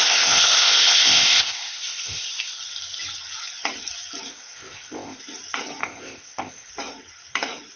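Wet ground masala paste sizzling loudly as it hits hot oil in a kadhai, the hiss dropping suddenly about one and a half seconds in. It then fries more quietly while a spoon stirs and scrapes it around the pan in irregular strokes: the paste being fried down in the tempering.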